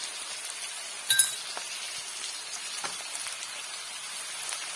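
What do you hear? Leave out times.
Sliced onions, garlic and dried red chillies sizzling and crackling in hot oil in an iron kadai.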